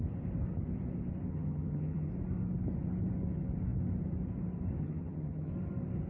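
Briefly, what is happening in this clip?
Steady mechanical hum and rumble of the old Niederfinow boat lift's machinery running while the trough hangs on its counterweight cables, with a few faint clicks.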